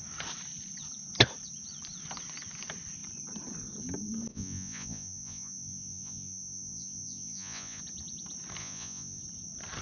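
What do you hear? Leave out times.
A steady, high-pitched drone of insects.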